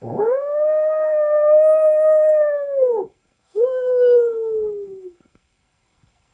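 Two long howls. The first glides up and then holds steady for about three seconds before dropping off. The second, shorter one falls slowly in pitch.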